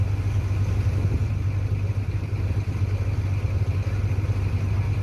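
A river boat's engine running steadily with a low, even hum.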